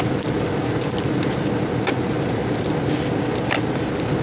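Light, scattered clicks of small passenger meeples being set down one by one on a cardboard game board, the sharpest about three and a half seconds in, over a faint steady room hum.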